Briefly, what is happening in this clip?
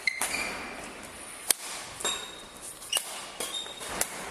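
Badminton play in an echoing hall: sharp racket hits on the shuttlecock again and again, with shoes squeaking on the court floor between them.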